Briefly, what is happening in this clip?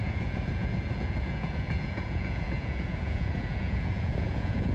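Freight train of covered hopper wagons rolling past close by: a steady rumble and clatter of wheels on the rails.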